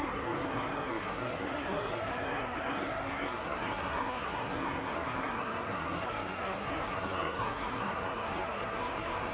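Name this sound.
jet engine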